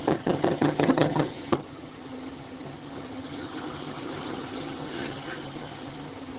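Kitchen knife chopping garlic cloves on a wooden cutting board in quick strokes, about five a second, stopping about two seconds in. Then a steady sizzle of champignon mushrooms frying in a pan.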